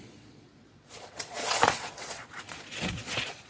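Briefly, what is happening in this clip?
Sheets of printed paper rustling and crinkling as the pages of a printed manual are turned and leafed through by hand, in irregular handfuls with short pauses.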